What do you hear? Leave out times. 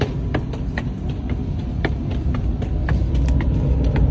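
Wind buffeting the phone's microphone.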